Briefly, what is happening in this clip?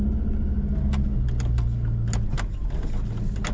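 Four-wheel drive's engine running steadily at low speed on a rough dirt track, heard from inside the cabin, its note shifting a little as it drives.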